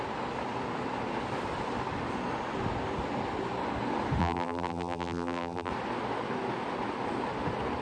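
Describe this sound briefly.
Steady rushing background noise.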